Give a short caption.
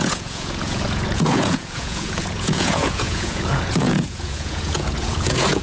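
Mortar hoe mixing wet sand-and-cement mortar in a wheelbarrow.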